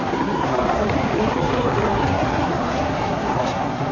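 A car driving past on a cobbled street: its tyre noise on the setts swells and then fades, over a steady street hubbub.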